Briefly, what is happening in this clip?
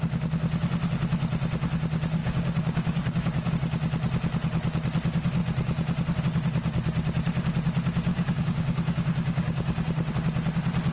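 A 2017 Honda CBR500R's 471 cc parallel-twin engine idling steadily through a Delkevic aftermarket exhaust.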